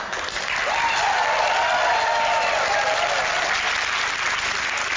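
Studio audience applauding steadily. About a second in, a single long held note rises above the clapping for a couple of seconds.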